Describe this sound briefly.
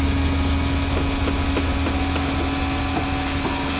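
Machine noise.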